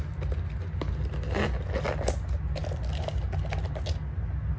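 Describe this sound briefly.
Hands handling a black quilted leather Chanel vanity case as it is turned over and opened and its chain strap moved. Scattered soft rustles, crinkles and small clicks sound over a steady low hum.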